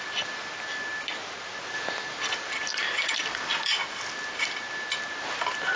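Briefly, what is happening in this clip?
Light, irregular clicks and taps of small printer parts and cable ends being handled during assembly, a few of them in quick clusters, over a faint steady high whine that breaks off now and then.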